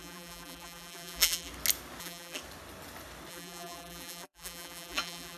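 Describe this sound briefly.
Sharp clinks of clam shells against a ceramic serving plate, a handful of separate clicks over a steady low hiss.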